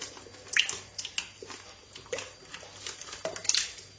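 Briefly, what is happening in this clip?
Whipping cream poured from a carton into the stainless steel bowl of a Monsieur Cuisine food processor, faint scattered drips and small clicks as the carton is emptied.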